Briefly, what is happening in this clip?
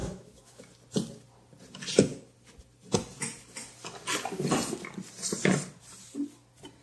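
A dozen or so irregular sharp taps and knocks on a tabletop as a printed parts sheet is handled.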